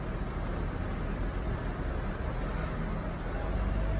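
City street traffic: a steady rumble of passing vehicles.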